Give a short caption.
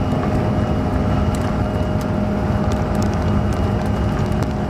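Cabin sound of a Bombardier CRJ-700's two rear-mounted GE CF34-8C turbofans at takeoff power during the takeoff roll.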